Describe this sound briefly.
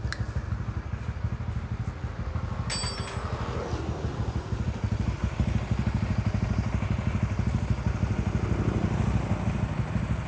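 Warmed-up single-cylinder motorcycle engine idling steadily.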